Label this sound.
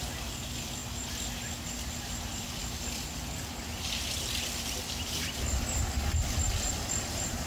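insects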